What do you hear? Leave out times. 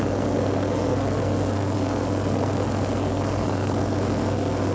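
Radial engine and propeller of a 1941 Waco biplane running steadily, heard from the open cockpit with wind rushing past.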